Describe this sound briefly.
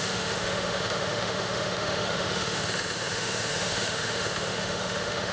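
Small single-cylinder Yanmar diesel engine running steadily at constant speed with a diesel knock, driving a generator head by belt.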